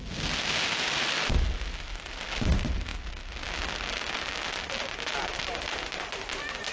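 Aerial firework shells bursting overhead. A hiss of sparks lasts about a second and a half, then comes a bang, a louder bang about a second later, and a run of rapid crackling pops as the stars burn out.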